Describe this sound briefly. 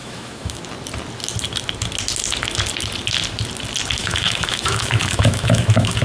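Whisk stirring melted dark chocolate and butter in a glass bowl.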